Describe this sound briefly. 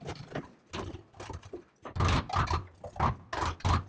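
Wood chisel cutting and scraping a lock mortise into the edge of a wooden door: irregular scrapes and knocks.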